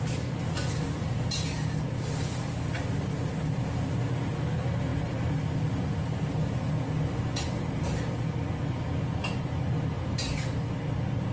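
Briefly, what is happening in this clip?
Cooking utensils clinking and scraping against a wok and dishes while stir-frying noodles, a dozen or so scattered sharp clinks over a steady low hum.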